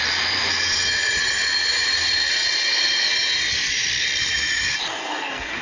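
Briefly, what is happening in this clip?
Angle grinder cutting a kerf into the brick chimney's mortar joint, a loud high whine whose pitch dips and recovers as the blade loads in the mortar.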